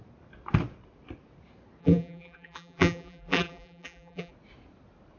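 Hands handling the vape mod and its packaging: a string of sharp clicks and knocks, four of them louder, with lighter ticks in between, stopping near the end.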